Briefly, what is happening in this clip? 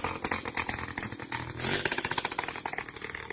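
Two-stroke Vespa engine of a stand-up otopet scooter running with a fast, rattly beat. It fades as the scooter rides off.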